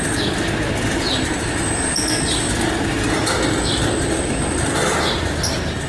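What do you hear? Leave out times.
Outdoor ambience of small birds chirping again and again over a steady low background rumble.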